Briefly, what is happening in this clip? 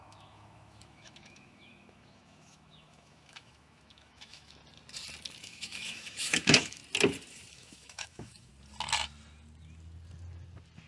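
A string of sharp clicks and knocks.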